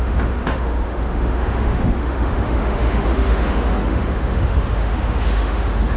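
Wind rumbling steadily on the microphone of a camera mounted outside a moving car, over road and traffic noise.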